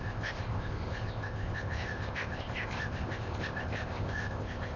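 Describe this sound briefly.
Outdoor ambience: birds chirping over a steady background hiss.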